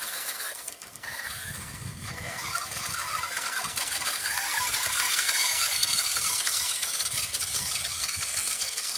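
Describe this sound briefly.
Nikko RC Hummer toy truck's small electric motor and plastic gearbox whining as it drives over grass, the whine rising and falling in pitch as it speeds up and slows.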